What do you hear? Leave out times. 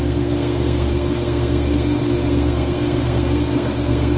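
Steady low mechanical hum with a slow, even throb and a constant mid tone above it, unchanging throughout.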